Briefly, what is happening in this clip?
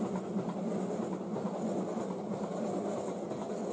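Keisei Skyliner AE-series electric express train running by on its track.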